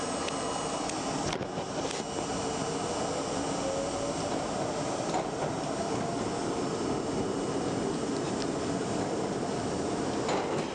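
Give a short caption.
New York City subway train, heard from inside the lead car: a steady loud hum with fixed high whines from the car's equipment while it stands at the station.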